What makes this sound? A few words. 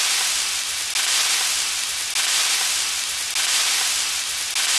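sound effect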